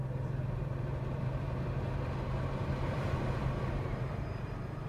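Kitchen range hood exhaust fan running with a steady low hum and airy rush. Near the end a switch clicks and the hum cuts off.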